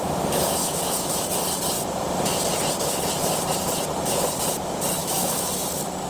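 Oscillating belt/spindle sander running, with the corners of a wooden lid pressed against the sanding belt in short passes. The grinding hiss of wood on abrasive comes and goes with each pass over the steady motor hum, and stops near the end.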